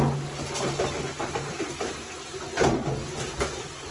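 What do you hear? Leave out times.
Bathtub faucet running steadily, water pouring into the tub.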